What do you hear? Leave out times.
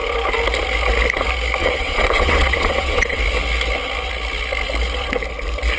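Mountain bike riding over a dirt singletrack, heard from a handlebar-mounted GoPro.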